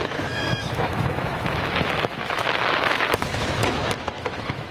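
Aerial fireworks shells bursting, with sharp bangs over a dense crackling from the glittering stars, thickest about three seconds in. A short high tone sounds about half a second in.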